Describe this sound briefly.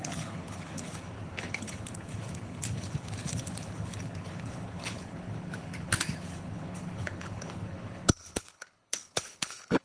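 A steady low machine hum with occasional sharp metallic clinks.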